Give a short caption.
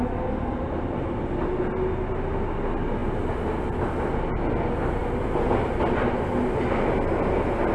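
Yokohama Blue Line subway train running, heard from inside the car.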